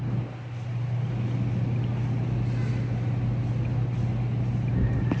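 Steady low drone of a car's engine and road noise heard from inside the moving vehicle, with a sharp knock just after the start and another near the end.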